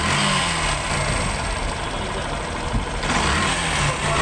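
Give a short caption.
Yamaha FZ-S Fi V2's single-cylinder, air-cooled engine running, its pitch drifting up and down a little.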